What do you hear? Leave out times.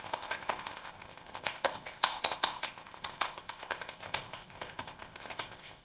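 Fast, haphazard typing on a small laptop's keyboard.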